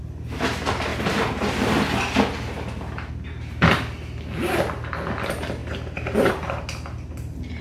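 Rummaging through makeup and brushes: small hard items clattering and rustling, with a sharp knock about three and a half seconds in. A short falling pitched sound comes near the end.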